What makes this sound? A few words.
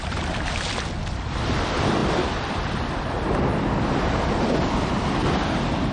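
wind and surf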